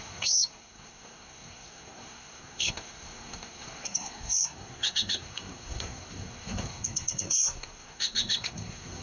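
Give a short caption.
Lesser shortwing singing: scattered short, high whistled notes and chirps.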